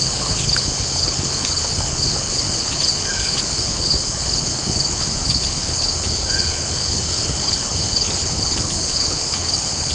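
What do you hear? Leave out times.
Steady high-pitched insect chorus of crickets, a pulsing trill over a continuous hiss.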